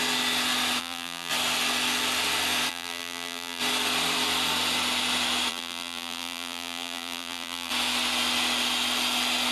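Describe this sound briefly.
Harbor Freight dual-action polisher running at speed 5, a 4-inch orange foam pad with cutting compound working scratches out of car paint.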